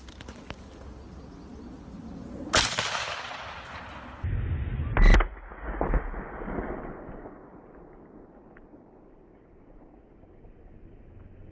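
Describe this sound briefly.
12-gauge shotgun firing birdshot.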